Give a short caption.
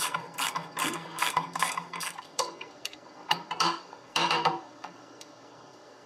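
Ratcheting wrench clicking as it turns a nut on the idler-arm spring bolt of a mower deck.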